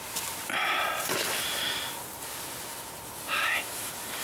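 Two short breathy puffs of a person's breath close to the microphone, about a second in and again near the end, with a light click between them.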